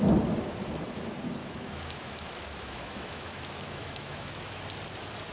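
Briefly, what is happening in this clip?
Steady heavy rain hissing.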